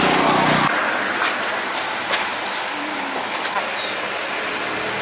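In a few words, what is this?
engine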